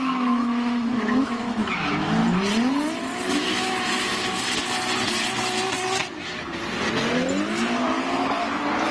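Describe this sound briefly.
Drift cars' engines revving hard, the pitch climbing and dropping over and over as the throttle is worked through the slides, with tyre squeal from the sliding tyres.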